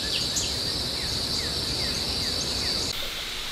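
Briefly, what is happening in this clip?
Outdoor summer ambience.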